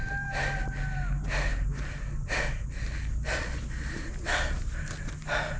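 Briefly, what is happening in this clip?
Hard breathing in short, irregular huffs, over a steady low rumble.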